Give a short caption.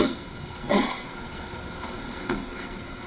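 A screwdriver turning out a screw in the action of a Gahendra Martini-Henry rifle.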